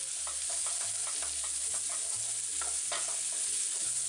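Sliced asparagus stems, garlic and shallot sizzling in hot olive oil in a frying pan, stirred with a wooden spatula that knocks and scrapes against the pan in irregular clicks.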